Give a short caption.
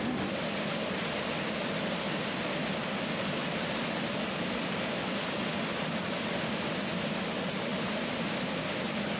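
Steady rush of fast-flowing creek whitewater.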